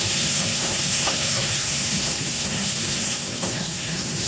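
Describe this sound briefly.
Minced pork sizzling steadily as it fries in a nonstick wok, with a wooden spatula scraping and giving a few sharp knocks against the pan as it is stirred.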